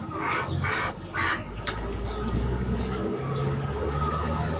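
Hands handling wiring on an opened CRT TV chassis: short rustling handling noises in the first second and a half, a click about two seconds in, and a sharper, louder click near the end.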